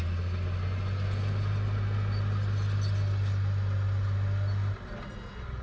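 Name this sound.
heavy machinery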